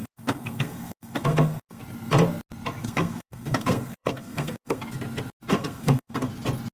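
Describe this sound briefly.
Snack pouches, drink cans and yogurt cups being set into clear plastic organizer bins and onto a fridge shelf: a fast, uneven run of plastic clicks, taps and packaging crinkles, broken into short snippets.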